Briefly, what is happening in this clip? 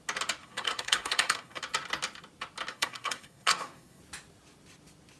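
A watercolour brush scrubbing and tapping in the paint pans of a palette.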